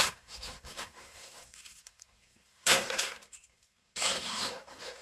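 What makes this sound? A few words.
shovel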